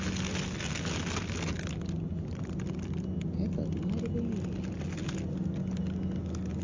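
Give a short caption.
Grocery store background: a steady low hum.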